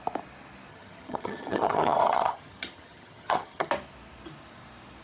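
Handling noise from a handheld meter being moved about: a scraping rub for about a second, starting about one and a half seconds in, then a few sharp taps about three and a half seconds in.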